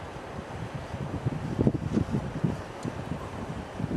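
Steady road and wind noise from a moving car, with irregular low wind buffets on the microphone in the middle.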